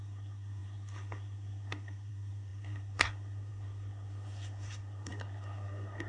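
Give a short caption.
Steady low hum with a few short, light clicks and taps of small plastic toys being handled on a tabletop.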